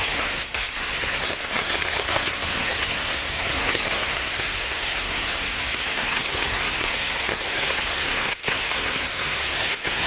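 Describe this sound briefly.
Heavy rain pouring onto a paved footpath and road, a steady dense hiss of falling water.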